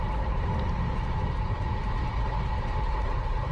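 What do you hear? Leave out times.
City street traffic heard from a moving bicycle: motor vehicles running nearby under a heavy low rumble.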